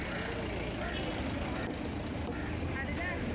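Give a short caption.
Irregular sharp chops of a heavy curved knife through yellowfin tuna onto a wooden cutting table, over the low rumble of a passing vehicle engine and background voices.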